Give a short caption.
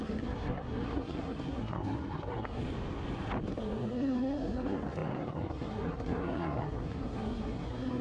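Dirt bike engine running under load on a rough trail, its pitch repeatedly climbing and dropping as the rider works the throttle.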